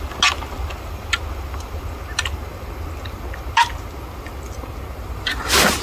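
A spoon stirring thick chili in a metal mess tin: scattered light clicks and scrapes, one sharper clink about three and a half seconds in, and a short scrape near the end.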